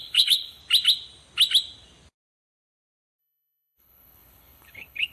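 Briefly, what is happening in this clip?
Caged bulbul (merbah) calling. A fast run of sharp, down-slurred chirps gives way to a few spaced notes. After a short silence comes another quick, lower burst of chirps.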